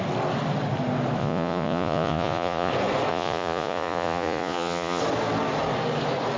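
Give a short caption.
Super late model stock cars racing on a short oval, several V8 engines running hard together and rising and falling in pitch as they go around.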